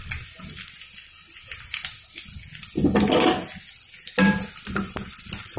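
Cashews, raisins and almonds sizzling quietly in ghee in a kadai, with a spatula knocking and scraping against the pan: a louder scrape about three seconds in and busier stirring near the end.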